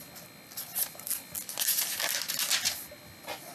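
Paper book pages rustling as they are handled and turned: a run of short, crisp papery scrapes, busiest in the second half.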